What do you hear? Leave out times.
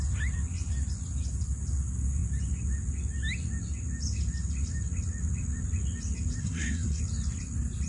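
Scattered short, sharp bird chirps, over a steady high-pitched insect drone and a constant low rumble that is the loudest part.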